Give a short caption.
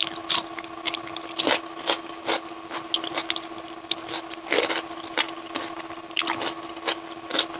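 Close-miked eating.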